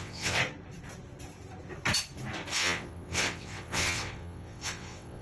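A handful of short, sharp knocks and clicks, spaced irregularly, with rustling between them: someone moving about and handling things at a workshop bench.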